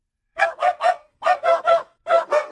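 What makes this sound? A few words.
animal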